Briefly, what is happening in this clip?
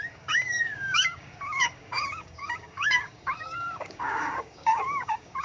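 A litter of young puppies whimpering and squealing without pause: many short, high whines that rise and fall and overlap one another, typical of hungry puppies begging for food.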